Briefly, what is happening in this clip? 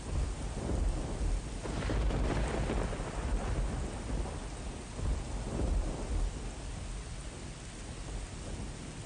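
Thunder over steady rain.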